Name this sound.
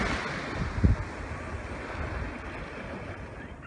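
ocean waves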